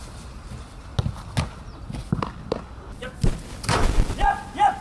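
Football being struck and caught in goalkeeper drills: single sharp thuds a few times, then a run of heavier thumps about three and a half seconds in as a keeper dives and lands on the grass.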